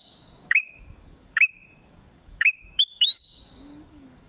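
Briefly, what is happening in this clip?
Black-crested bulbul calling.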